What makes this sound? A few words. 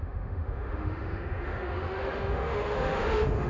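race car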